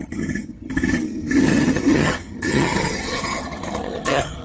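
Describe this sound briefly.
BSA M20 single-cylinder side-valve engine idling with an even, quick beat.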